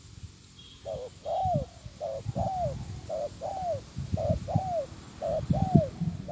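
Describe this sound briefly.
Spotted dove cooing.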